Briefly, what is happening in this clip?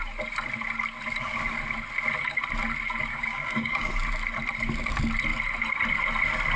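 Water rushing and slapping along a Solo sailing dinghy's hull under way, with wind buffeting the microphone.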